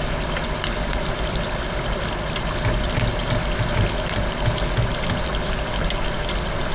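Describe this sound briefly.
A frozen loempia (spring roll) deep-frying in hot oil in an electric deep fryer's wire basket: a steady bubbling sizzle with scattered crackles and pops.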